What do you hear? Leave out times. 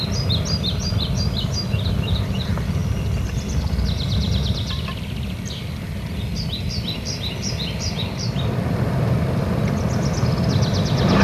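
A small gas canister camping stove being lit: a few sharp clicks.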